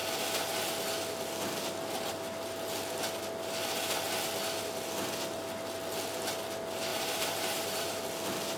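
Gloved hand pressing squid pieces into breadcrumbs in a ceramic bowl: plastic glove crinkling and crumbs rustling in stretches of a second or two with short pauses, while the squid is coated before frying. A steady faint tone hums underneath and stops shortly before the end.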